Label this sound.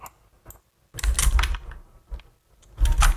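keyboard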